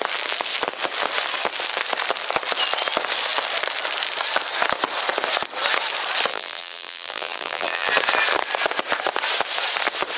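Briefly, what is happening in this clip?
Many fireworks and firecrackers going off at once in a dense, unbroken crackle of bangs and pops, with a few whistles from rockets now and then.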